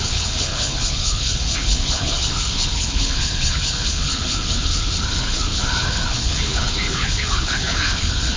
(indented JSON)
{
  "title": "常樂公園, Zhongli Dist., Taoyuan City - in the Park",
  "date": "2017-08-18 18:10:00",
  "description": "in the Park, traffic sound, Cicadas, Garbage clearance time, Binaural recordings, Sony PCM D100+ Soundman OKM II",
  "latitude": "24.98",
  "longitude": "121.25",
  "altitude": "121",
  "timezone": "Asia/Taipei"
}